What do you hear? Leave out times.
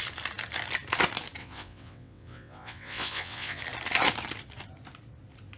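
Foil trading-card pack wrappers being torn open one after another.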